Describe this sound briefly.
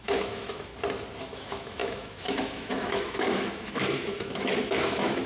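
Irregular knocks and rattles of hard plastic parts being handled, each with a short ringing note. These fit the body shell of a vintage RC monster truck being fitted onto its chassis.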